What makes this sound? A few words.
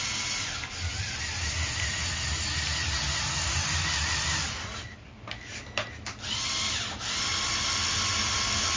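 toy truck motor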